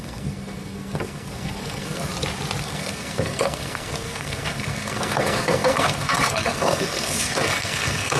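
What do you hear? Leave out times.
A pan of potatoes and vegetables frying while a spoon stirs it.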